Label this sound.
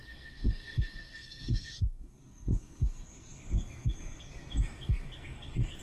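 heartbeat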